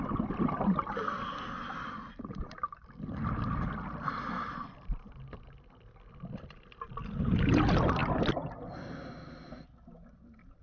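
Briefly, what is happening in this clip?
Scuba diver breathing through a regulator underwater.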